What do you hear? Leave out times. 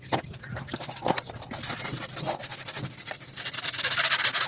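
Hands washing a plastic panel in a basin of soapy water: irregular splashing and sloshing with scattered knocks and clatters of plastic against the basin.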